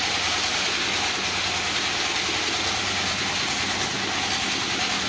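Generator engine running steadily, a constant hum with no change in speed.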